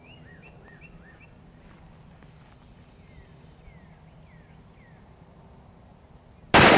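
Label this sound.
gunshot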